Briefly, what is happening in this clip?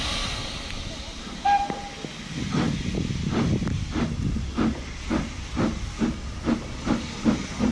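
Steam locomotive chuffing as it works a train.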